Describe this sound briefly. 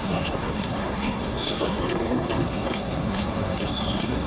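Crickets trilling steadily and faintly in the background, with scattered soft clicks.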